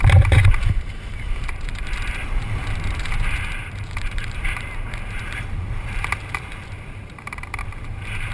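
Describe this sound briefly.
Wind rushing over the microphone during a paraglider's towed launch run.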